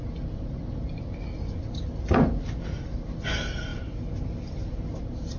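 A single sharp knock about two and a half seconds in, as a rubber spatula is set down into a mixing bowl, followed by a brief rustle.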